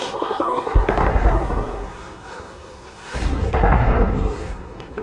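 Two deep booms about two and a half seconds apart, each rumbling on for about a second.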